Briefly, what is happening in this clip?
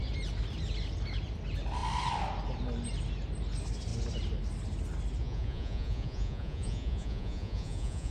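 Outdoor background noise.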